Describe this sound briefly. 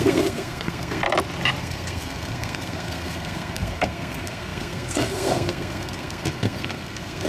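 Scattered sharp plastic clicks and knocks, with rustling in between, as hands work the glove box and the cabin air filter housing and slide out the pleated filter.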